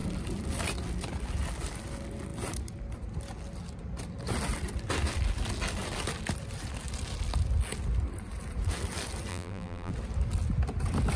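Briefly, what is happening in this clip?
Plastic fruit bags and foam net sleeves crinkling and rustling as guavas are unwrapped by hand, with irregular short crackles.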